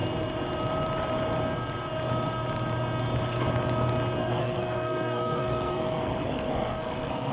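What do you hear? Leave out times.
Hydraulic crowd gate running as it drives forward: a steady mechanical hum with a thin, even whine above it.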